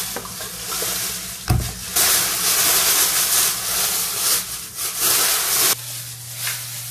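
Plastic grocery bag rustling as groceries are unpacked, with one sharp knock about two seconds in. Near the end the rustling stops and only a steady low hum remains.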